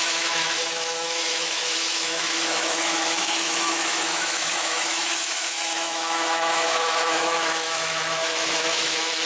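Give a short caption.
High-pressure water jet from a pressure-washer lance blasting marine growth off a fiberglass boat hull: a loud, steady hiss of spray over an unbroken machine drone.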